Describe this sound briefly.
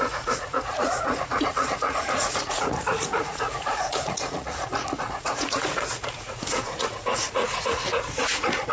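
Three-week-old puppies whining and squealing in a rapid string of short, high calls.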